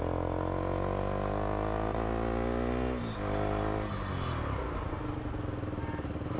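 KTM RC 200's single-cylinder engine pulling hard under acceleration, its pitch climbing steadily, then dropping sharply at an upshift about three seconds in. It climbs again briefly before the throttle eases, and it settles to a steadier, lower note near the end. After its service the rider feels the engine is still misfiring slightly.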